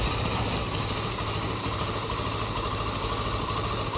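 Motorcycle engine running at a steady pitch, picked up by a chest-mounted action camera.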